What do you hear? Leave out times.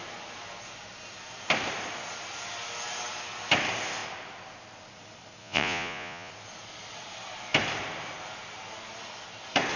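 Pneumatic nail gun on an automated gantry nailing machine driving nails into a wood sheathing panel.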